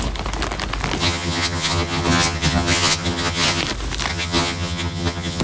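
Plastic potting-soil bag crinkling as it is handled: a run of irregular crackles, loudest around the middle.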